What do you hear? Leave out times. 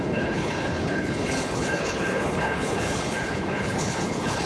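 Freight train of covered hopper cars rolling past close by: a steady rumble and clatter of wheels on rail.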